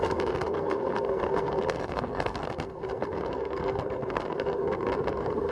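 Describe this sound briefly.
Steady rush of wind and tyre noise from a road bicycle descending at speed, heard on its bike-mounted camera's microphone. It swells and eases slightly but never stops.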